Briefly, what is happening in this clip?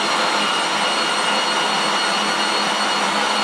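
Electric meat grinder switched on and running steadily, mincing boiled pork hock and blanched pork liver with egg through its finest 3 mm plate.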